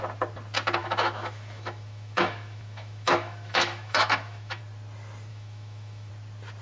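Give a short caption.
Old engine parts of rusty iron and steel knocking, scraping and clinking as they are handled and set down on a metal workbench.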